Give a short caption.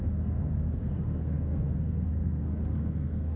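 Airliner cabin noise in flight: the steady roar of the jet engines and rushing air, heavy in the low end with a constant low hum, during the climb just after takeoff.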